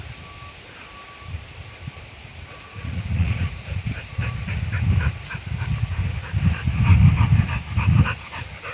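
A dog panting quickly, faint at first and louder from about three seconds in, over rough low rumbling.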